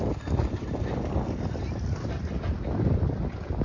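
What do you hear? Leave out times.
Wind buffeting the microphone in gusts, a low uneven rumble, with faint voices of people around.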